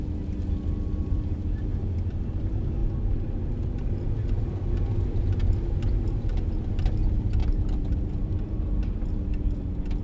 Unnamed Road, Vința, Romania - driving 4wheel jeep up
in the jeep going back to Rosia Montana
29 September 2017, 13:32